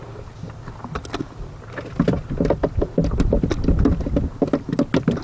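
Freshly caught fish slapping and flapping on a wet wooden boat deck as they are handled: a quick, irregular patter of soft slaps that starts about two seconds in, over a steady low background noise.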